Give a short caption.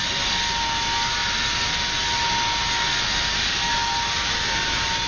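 Mannesmann Demag GL 16000 H pneumatic straight grinder, with its long extension, grinding a metal casting.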